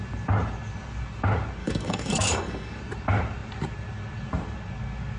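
Kitchen clatter: about seven sharp knocks and clinks spread over several seconds, the loudest one near the middle with a brief ring. Seasoning bottles are being handled, shaken over a metal bowl and set down on a stainless-steel counter.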